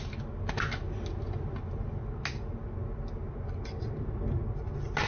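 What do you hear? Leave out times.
Sharp clicks and taps at irregular intervals.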